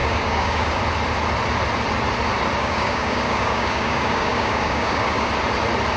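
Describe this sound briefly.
Steady low background rumble, with three sharp metallic clinks from work on a stripped-down engine block.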